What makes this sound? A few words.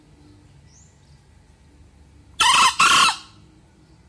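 junglefowl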